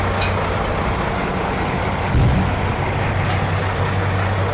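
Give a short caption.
Heavy diesel engines of a dump truck and a Caterpillar excavator running steadily, with a few sharp knocks and a louder thump late on.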